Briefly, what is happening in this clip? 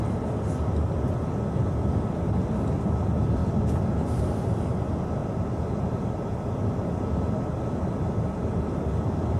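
Truck engine and road noise heard from inside the cab while the truck is driving: a steady low drone with a constant tyre and road rumble.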